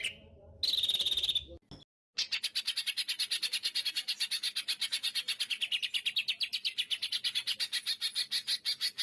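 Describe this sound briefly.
Songbird calls in harsh, rapid-fire 'tembakan kasar' phrases: fast chattering trills and repeated shrill notes in loud bursts that break off sharply, with a few brief silent gaps between them.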